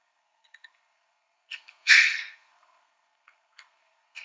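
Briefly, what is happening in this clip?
Plastic clicks and rattles from a car door's power-window switch unit and its plastic trim bezel being handled and worked out of their clips: scattered sharp clicks.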